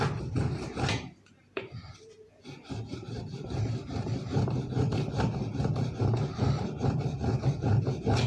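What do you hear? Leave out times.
A steel blade rubbed back and forth on a fine, water-wetted sharpening stone in quick rasping strokes.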